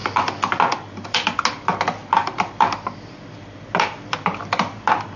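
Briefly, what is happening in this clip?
A metal spoon stirring thick fig purée and milk in a glass jar, clicking and scraping against the glass in quick, irregular taps.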